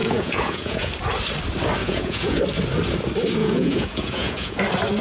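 Several Rottweiler–pit bull mix dogs barking excitedly in an overlapping din, their barking set off by an anteater treed within their sight.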